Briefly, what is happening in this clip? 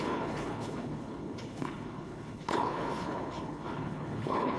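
Tennis ball struck by a racket in a baseline rally.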